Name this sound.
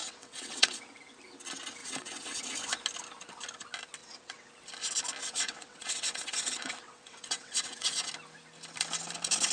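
cotton swab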